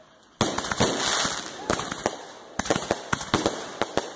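Aerial fireworks going off. After a brief lull, a rapid string of sharp bangs and dense crackling breaks out about half a second in and keeps going.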